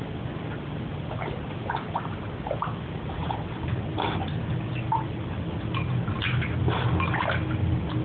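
Beagle-mix puppy with her muzzle in a water bowl, blowing bubbles and splashing: irregular small splashes and bubbling, busier and louder from about halfway, over a low steady hum.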